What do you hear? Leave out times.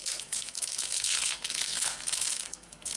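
Foil trading-card booster-pack wrappers crinkling and tearing as packets are handled and opened.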